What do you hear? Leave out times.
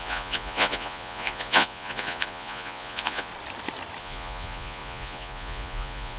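Steady rush of a nearby mountain stream.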